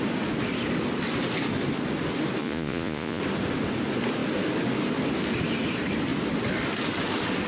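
Ocean surf washing and surging around barnacle-covered pier pilings, a steady rush of water with wind on the microphone. A few light clicks sound over it.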